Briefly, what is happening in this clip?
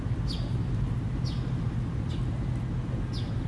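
Outdoor birdsong.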